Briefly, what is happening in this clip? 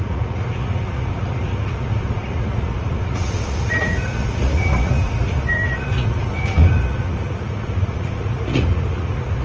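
Keihan 600-series tram running along the line: a steady low rumble with occasional sharp clacks.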